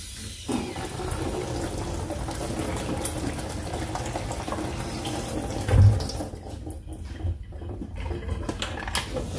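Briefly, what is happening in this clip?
Stainless steel pressure cooker being handled in a kitchen sink under running tap water, a quick way to cool it and drop its pressure before opening.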